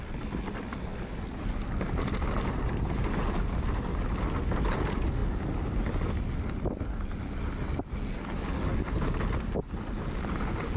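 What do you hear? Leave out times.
Wind buffeting the microphone of a camera riding along on a mountain bike on a dirt trail, with a steady low rumble. Frequent sharp knocks and rattles come through it as the bike goes over rough ground.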